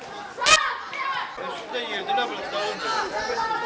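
Voices of young football players and onlookers calling out and chattering across the pitch. A single sharp knock, the loudest sound, comes a little under a second in.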